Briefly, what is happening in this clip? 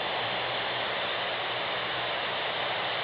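Steady hiss of open-squelch FM static from an amateur radio receiver tuned to the AO-91 satellite downlink, with no voice coming through.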